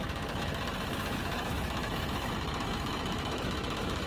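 Combine harvester running steadily, its engine and threshing machinery making an even, unbroken drone.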